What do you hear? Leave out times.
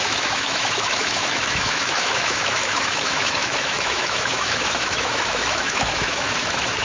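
A woodland brook babbling steadily: water running over and around the sticks of a beaver dam, an even rushing trickle throughout.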